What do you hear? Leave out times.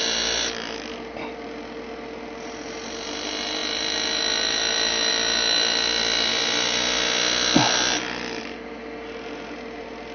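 Lindsay Classic foot-controlled air graver buzzing steadily as it cuts soft pewter, over a steady hum.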